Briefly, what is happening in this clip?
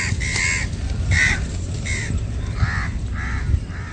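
Bird cawing over and over in short harsh calls.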